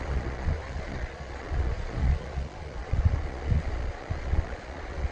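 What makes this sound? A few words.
wind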